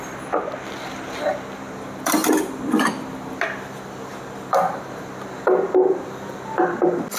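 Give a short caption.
Irregular clinks, knocks and scrapes of metal engine parts and hand tools being handled and set down on a bench, about a dozen short sounds spread unevenly.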